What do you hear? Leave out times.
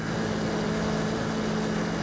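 RC Logger Xtreme quadcopter's motors and 138 mm propellers buzzing steadily in flight. Several props are cracked and the rear left motor is tilted out of line. The pitch shifts with throttle.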